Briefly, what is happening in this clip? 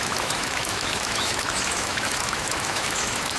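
Steady rain pattering, a dense hiss of many small drop hits.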